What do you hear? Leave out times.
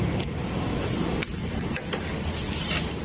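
Keys and a metal lock jangling and clinking as they are handled at a motorcycle, a scatter of sharp clicks over rumbling handling noise.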